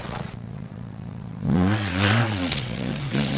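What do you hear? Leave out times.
BMW R 1250 GS's boxer twin engine revving up and down under hard throttle off-road.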